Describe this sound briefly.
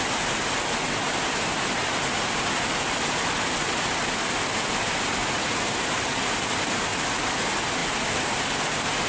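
Heavy tropical rain pouring steadily, an unbroken hiss of a downpour.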